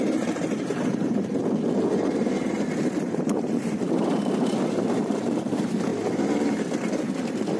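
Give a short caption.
A boat's engine running steadily, heard from on board.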